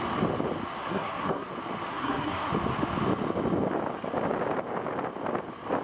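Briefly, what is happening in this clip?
Diesel truck engine, an International DT466, running steadily to drive the Altec aerial's hydraulics while the boom is lowered and folded down. A steady whine comes and goes several times as the boom moves.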